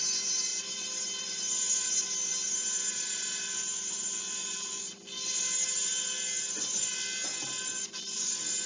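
Dental straight handpiece on a micromotor running a bur against an extracted third molar: a steady whine with a high grinding hiss, dipping briefly about five seconds in and again near the end.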